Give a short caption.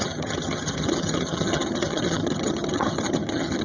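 Wooden pallets burning in an open fire.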